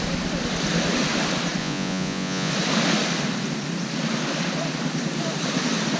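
Small waves washing onto a sandy beach: a steady hiss of surf that swells and eases every second or two, most strongly about two and a half seconds in.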